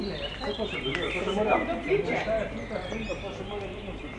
Maribor, Mariborski Otok - swimming bath
the bath is still closed at end of may, which means it's open for promenades. no water in the bassins, which adds a slight reverb to the whole place, at whitsunday afternoon.
(SD702, AT BP4025)